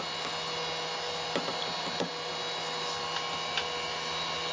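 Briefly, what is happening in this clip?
Steady hum from the powered-up CNC mill, with scattered small clicks and knocks as D-cell batteries are pulled from and pressed into the battery holder. The machine is kept running during the swap so its parameters are not lost.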